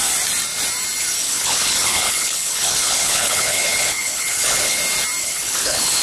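CNC router spindle running with a steady high whine while its small bit cuts a groove into a white plastic sheet. The cutting noise comes and goes in surges as the bit moves along the cut.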